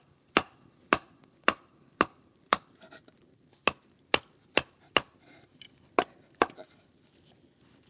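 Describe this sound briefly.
Knife being batoned through a wooden branch to split it in two.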